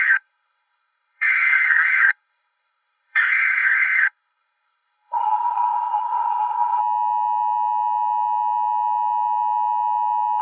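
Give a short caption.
Emergency Alert System tones.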